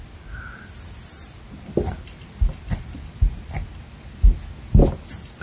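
Light taps and knocks of a clear acrylic stamp block being inked on an ink pad and handled on the craft desk: a few soft taps, then a sharper knock about five seconds in.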